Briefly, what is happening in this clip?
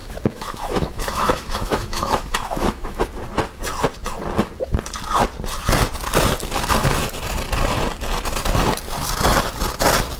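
Freezer frost grown with a humidifier being bitten and chewed close to a clip-on microphone. It makes a dense, continuous run of short crisp crunches.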